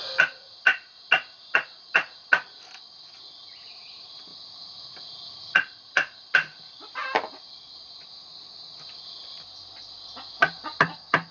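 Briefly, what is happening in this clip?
Blade chopping into a standing bamboo post to cut a hole.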